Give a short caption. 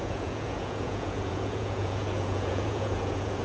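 Steady mechanical drone of air-conditioner condenser units and ventilation ducts: a constant low hum under an even rushing noise.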